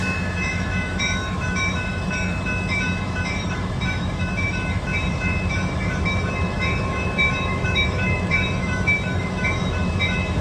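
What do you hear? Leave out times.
Passenger train rumbling past steadily, with faint steady high ringing tones above the rumble.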